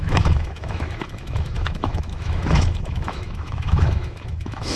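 Freehub of a loaded gravel bike ticking rapidly as the bike is pushed uphill, its rear wheel turning while the pedals stay still, with irregular knocks from the bike jolting over rocks.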